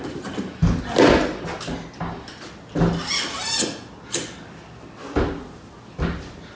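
Weight plates being slid along a barbell's sleeves and collars being fitted, heard as a string of metallic knocks and scrapes. The loudest is a sharp clank about a second in, and there is a longer scrape around the middle.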